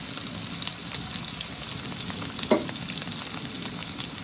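Pieces of salted Indian mackerel sizzling and crackling in hot oil in a wok as they fry toward golden brown, stirred with a wooden spatula. The crackle is steady, with one louder click a little over halfway through.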